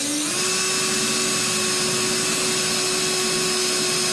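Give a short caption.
Cordless drill boring a hole through the van's sheet-metal door.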